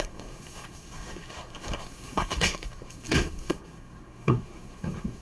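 Hands handling a trading card box and a clear plastic case of cards on a padded mat: a few scattered light clicks and knocks, the two loudest about two and a half and three and a half seconds in.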